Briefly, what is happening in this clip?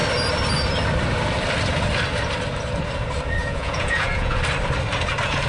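Case IH Magnum 380CVT tractor running under load, pulling a John Deere 2510H anhydrous ammonia applicator bar and nurse tank through the field, with the clatter and rattle of the toolbar and tank running gear.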